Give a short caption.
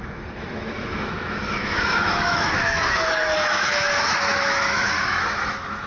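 Freewing MiG-21 electric ducted-fan model jet making a fly-by.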